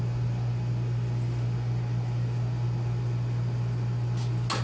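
A steady low hum, with one sharp click near the end.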